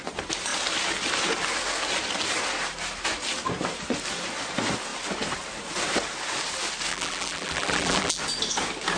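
Plastic wrap crinkling and cardboard rustling as a plastic-wrapped fan is lifted out of its cardboard box: a continuous crackling with many small clicks.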